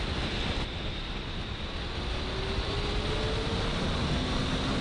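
Steady rushing of wind buffeting the microphone on a Honda CBR600F motorcycle at highway speed, with a faint engine note rising slightly in pitch beneath it.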